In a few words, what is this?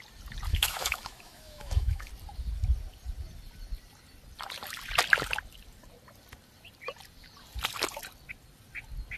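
water splashing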